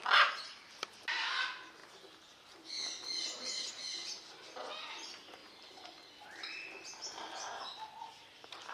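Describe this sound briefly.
Parrots calling.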